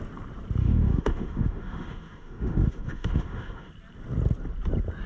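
Kayak paddling: the paddle blade splashing through the water and drips falling off it in small sharp ticks, with gusts of wind rumbling on the microphone.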